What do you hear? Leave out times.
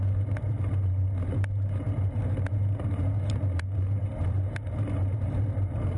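Steady low drone and rumble of a bicycle riding along a paved path, heard through a seat-post-mounted GoPro Hero 2: tyre and road vibration carried into the camera, mixed with wind, with a few faint clicks.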